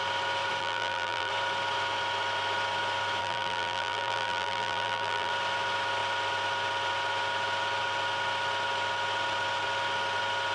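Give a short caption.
Metal lathe running with a steady motor and gear whine.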